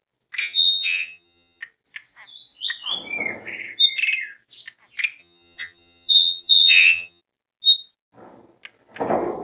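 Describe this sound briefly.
Asian pied starling (jalak suren) calling.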